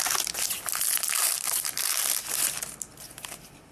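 Crinkling of a foil trading-card pack wrapper as cards are handled, loudest for the first two and a half seconds, then softer.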